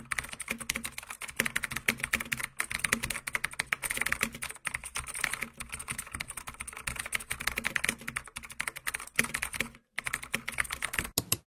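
Rapid computer-keyboard typing: a dense run of key clicks with a couple of short pauses, stopping about eleven and a half seconds in. A short, louder pitched blip follows near the end.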